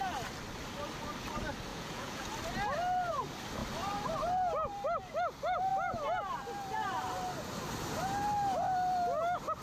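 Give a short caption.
Whitewater rapids rushing and crashing around a paddle raft. Over the rush.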